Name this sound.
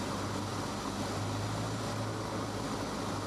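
propeller aircraft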